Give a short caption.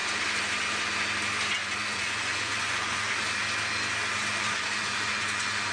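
Albach Diamant 2000 wood chipper's six-cylinder, 770 hp engine and chipping drum running steadily with nothing being fed, a constant low hum under an even whirring noise.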